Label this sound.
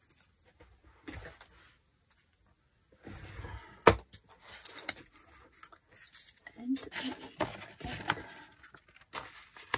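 stamp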